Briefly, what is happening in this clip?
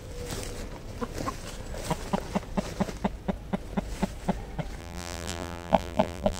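Brahma chickens clucking faintly.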